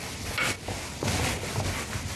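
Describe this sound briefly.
Whiteboard being wiped clean with an eraser.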